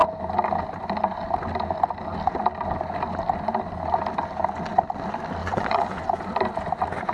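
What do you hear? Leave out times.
Mountain bike riding over a loose, stony dirt track: steady crunching and rattling from the tyres and bike, with rumble from wind on the microphone.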